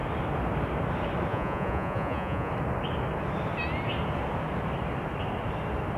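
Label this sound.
outdoor ambience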